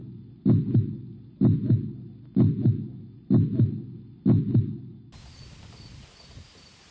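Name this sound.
heartbeat effect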